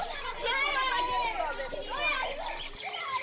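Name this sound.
children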